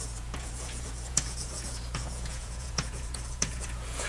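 Chalk writing on a blackboard: faint, scattered taps and scratches of the chalk stick, over a steady low hum.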